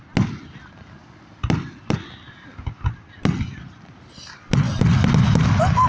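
Aerial fireworks shells bursting in the sky: single sharp bangs every second or so, then from about five seconds in a dense, rapid run of bangs.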